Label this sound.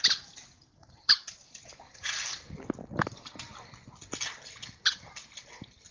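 garden hose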